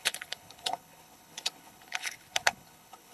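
Metallic clicks and clacks from an FX Impact MKII air rifle's action being worked by hand while it is loaded: a run of about ten irregular sharp clicks, two of them louder.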